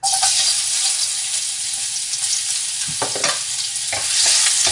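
Chopped garlic hitting hot oil in a nonstick wok and sizzling at once, starting suddenly. From about three seconds in, a wooden spatula stirring it adds short scrapes and taps against the pan.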